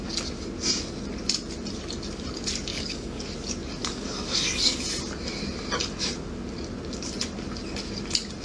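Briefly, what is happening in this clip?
Close-up eating sounds of braised pig tails: irregular wet smacks, sucks and clicks of lips and mouths as the sticky, collagen-rich skin and meat are bitten and pulled off the bones.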